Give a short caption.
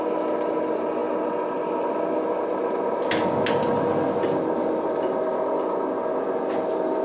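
Electric motor of a roll-up projection screen running as the screen retracts.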